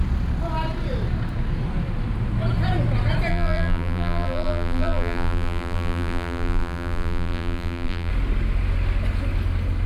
THSR Chiayi Station, 太保市崙頂里 - in the station square
in the station square, Bird call, Traffic sound, Taxi driver